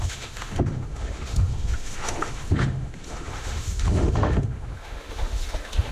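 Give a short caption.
Canoe paddling heard through a GoPro mounted on the hull: paddle strokes and water swishing over a heavy low rumble of hull vibration carried through the camera casing and mount. A few knocks, typical of the paddle bumping the gunwale, stand out.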